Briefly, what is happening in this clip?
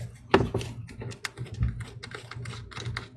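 Small Torx T8 screwdriver backing out the hinge screws of a MacBook Air: a steady run of light, irregular clicks and taps of the driver and screws against the metal hinge.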